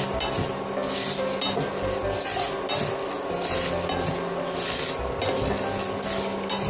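Spatula stirring and scraping peppercorns, dal and garlic cloves as they sauté in a non-stick frying pan, with repeated clicks of the spatula and spices against the pan and some sizzling. A steady hum runs underneath.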